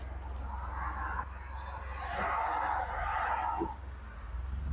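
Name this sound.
truck engine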